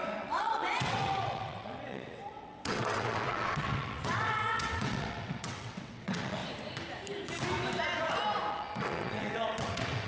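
Basketballs bouncing on a hardwood gym floor as players dribble, a string of irregular thuds ringing in the large hall, over voices and shouts from the kids around the court.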